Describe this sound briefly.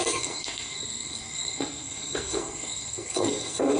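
A metal fork working on a grilled chicken wing on a ceramic plate.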